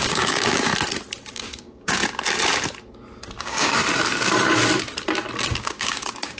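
Clear plastic bags of Lego Technic parts crinkling as they are handled, with the small plastic pieces inside clicking together. It comes in bursts, with two short pauses.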